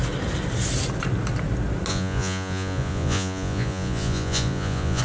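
Scattered light clicks and soft rustles of cardstock craft pieces being handled and adhesive dots being pressed on, over a steady low hum.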